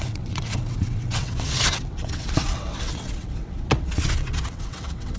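Cardboard trading cards being handled and laid down on a wooden tabletop: soft papery rustles and slides, strongest about one and a half seconds in and again around three and a half seconds in.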